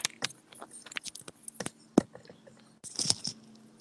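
Wired earbuds being handled and fitted into the ears, with the cable and buds rubbing and knocking close to the microphone: irregular clicks and scrapes, one sharp knock about two seconds in, and a cluster of rubbing near the end.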